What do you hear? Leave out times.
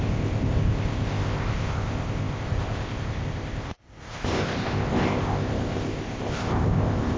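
Steady hiss of heavy rain.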